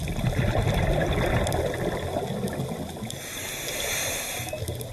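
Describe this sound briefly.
Scuba diver breathing through a regulator: a short hiss of inhalation.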